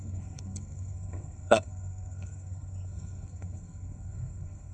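A single sharp knock about one and a half seconds in, over a steady high-pitched whine and a low hum.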